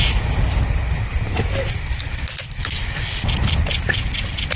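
Scattered small snaps and clicks from kindling in a campfire that is just being coaxed alight, with one sharper snap about two and a half seconds in. A faint, even, high-pitched pulsing of about four beats a second runs underneath.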